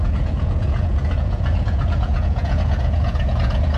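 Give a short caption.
Muscle-car engine rumbling steadily while cruising.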